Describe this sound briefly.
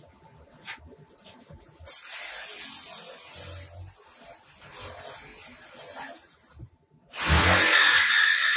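Milwaukee M18 Fuel Super Sawzall cordless reciprocating saw cutting overhead into the ceiling: a few quiet clicks.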